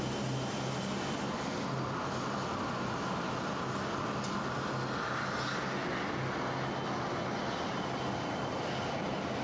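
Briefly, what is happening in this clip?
Loud, steady industrial noise from an ISASMELT lead smelting furnace being tapped: a continuous hiss over a low hum.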